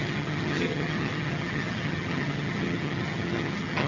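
A motor running with a steady low hum. Two brief knocks come through, about a second in and again near the end.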